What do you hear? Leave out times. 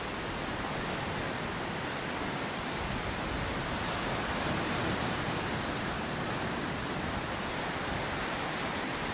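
Steady rush of ocean surf breaking and washing over rocky ledges.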